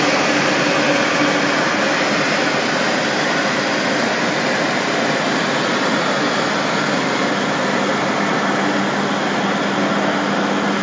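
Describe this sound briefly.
Rubber knitted-hose production line running steadily: the hiss of water spraying from the cooling tank's nozzles over a machine hum with a faint steady tone. The sound eases slightly as the water spray falls behind.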